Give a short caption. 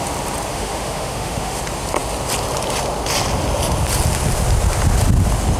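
Wind buffeting the camera microphone.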